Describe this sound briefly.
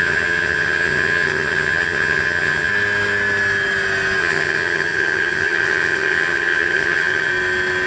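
Aerotrike's engine and propeller running steadily in flight.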